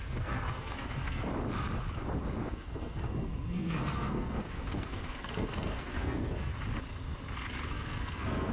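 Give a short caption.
Steady wind rushing and buffeting the microphone while a downhill mountain bike runs fast down a wet trail.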